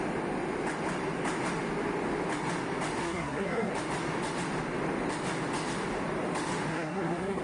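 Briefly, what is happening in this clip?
Moscow Metro train pulling out of the station, growing louder as it gathers speed.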